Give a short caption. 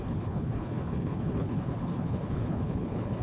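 Steady low rumble of road and engine noise heard inside a moving car.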